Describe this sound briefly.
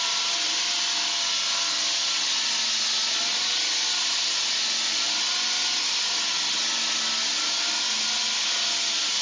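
Hydraulic wall saw's diamond blade cutting reinforced concrete: a loud, steady grinding hiss with a whine that wavers up and down in pitch.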